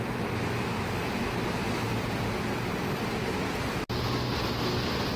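Steady hum and rushing noise of a Bangkok MRT Yellow Line monorail train (Innovia Monorail 300) at an elevated station. It breaks off for an instant about three and a half seconds in, then goes on as steady monorail running noise, slightly louder.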